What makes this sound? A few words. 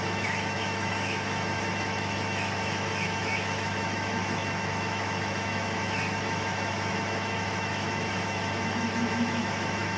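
lathe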